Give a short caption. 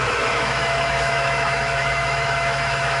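Supermicro 1U server being powered on: a few clicks.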